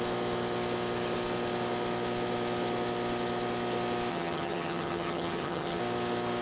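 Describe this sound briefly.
Steady electrical hum made of several unchanging tones, over a faint even hiss.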